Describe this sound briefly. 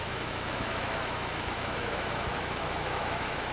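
Racing car engines passing at speed on an old film soundtrack, three louder passes that swell and fall away, over a steady hiss and hum.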